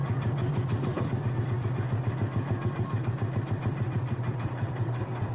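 Old tractor engine idling with a quick, even beat and a steady low hum.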